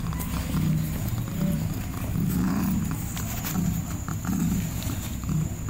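Mother cat purring, a low rumble that swells and fades about once a second with her breathing.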